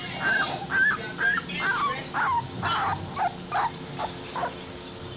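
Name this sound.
puppy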